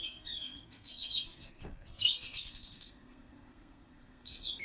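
Orange-headed thrush singing a rapid, varied run of high chirps and twitters. It breaks off a little past two and a half seconds in and starts again near the end.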